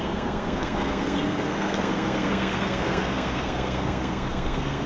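Steady outdoor background noise with a distant engine humming low and steady, its pitch drifting slightly upward, and a few faint bird chirps.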